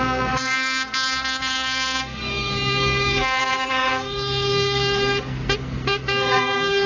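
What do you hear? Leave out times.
Lorry air horns sounding in about six long blasts, the chord changing from one blast to the next, over the low rumble of passing diesel truck engines.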